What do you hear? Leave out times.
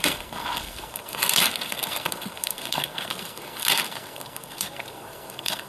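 Dry dead branches being snapped off a tree by hand.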